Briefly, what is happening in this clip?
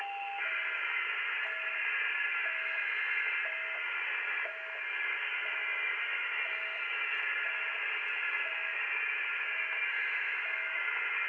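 AOR AR8600 communications receiver in upper-sideband mode, tuned near 3.3 MHz on shortwave, putting out steady band-noise hiss laced with faint whistling carrier tones.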